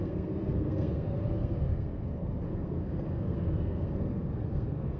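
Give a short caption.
Engine and road noise of a car being driven, heard from inside the cabin.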